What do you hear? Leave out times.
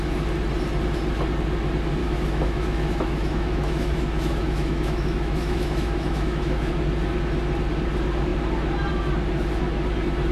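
Cummins LT10 inline-six diesel of a Leyland Olympian double-decker bus running steadily under way, heard from inside the lower deck.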